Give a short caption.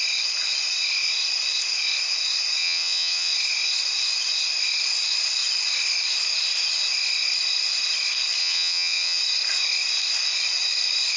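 Crickets or other night insects chirping in a steady, high-pitched, pulsing chorus. A wood campfire adds a few sharp pops and crackles.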